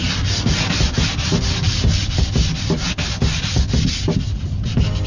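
Sandpaper on a block rubbed by hand in quick back-and-forth strokes along the edge of a replacement window pane, scuffing it so paint and sealant will bond.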